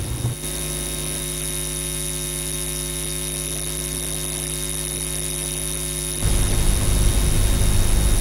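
Steady electrical mains hum, a buzz with a stack of even overtones, on the playback audio feed. About six and a half seconds in, a louder rough rumble and hiss comes in as the soundtrack of an old archive film starts to play.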